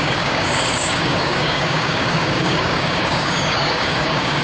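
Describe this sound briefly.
Outdoor pond ambience of insects.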